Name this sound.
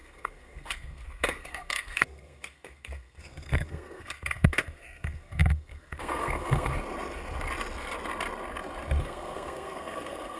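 skateboard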